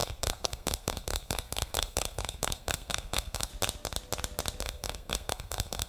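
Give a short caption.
Fast, continuous tapping on a small round plastic lid right up against the microphone: a rapid, even stream of sharp clicks.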